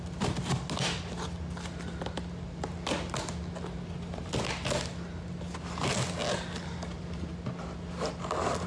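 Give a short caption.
Scissors snipping and scraping at the tape on a cardboard shipping box, in scattered short clicks and cuts, some in quick clusters.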